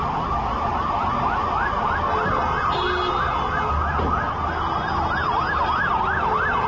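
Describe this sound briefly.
Emergency vehicle sirens.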